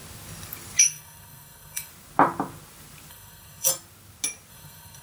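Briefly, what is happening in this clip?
Metal spoon clinking against an emptied glass dessert cup, four sharp ringing clinks.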